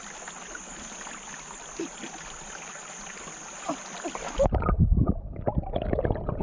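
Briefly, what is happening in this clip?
Outdoor water sounds: a stream trickling and gurgling, with small clicks and a steady high hiss.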